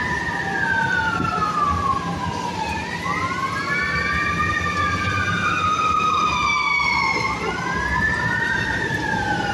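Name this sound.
siren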